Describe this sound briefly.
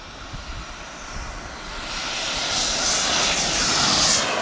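Radio-controlled model F-16 jet's engine whining as the model runs low along the runway and climbs away.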